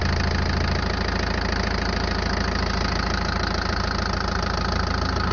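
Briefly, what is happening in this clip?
Mercedes MBE 900 4.3-litre turbocharged four-cylinder diesel engine running at a steady idle.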